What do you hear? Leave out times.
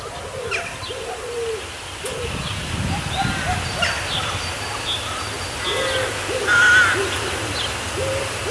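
Birds calling over and over in short, curved notes.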